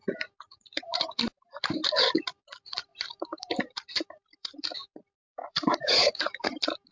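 Close-up chewing and lip smacking from a mouthful of rice eaten by hand: a quick, irregular run of wet mouth clicks, busiest about five and a half seconds in.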